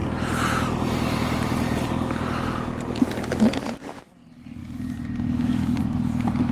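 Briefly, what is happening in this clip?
Motorcycle engine running steadily on the move.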